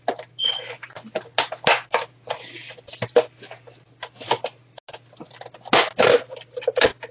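Hard plastic clicking and knocking as a Ninja blender pitcher and its lid are handled and unlatched. The sharpest snaps come about one and a half seconds in and again around five and a half to six and a half seconds in.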